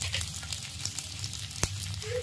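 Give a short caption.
Idlis sizzling on a hot pan: a soft, steady crackle of frying.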